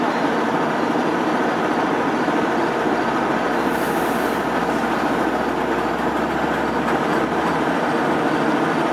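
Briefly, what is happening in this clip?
GO Transit bilevel commuter train standing at the platform, its machinery giving a steady mechanical drone with a hum of several steady tones.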